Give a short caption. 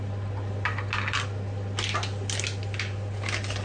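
Clear plastic parts bags crinkling and rustling as they are handled, with scattered light clicks and taps, over a steady low hum.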